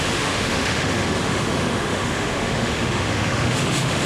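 Steady low rumble and hiss of outdoor background noise, with no distinct event.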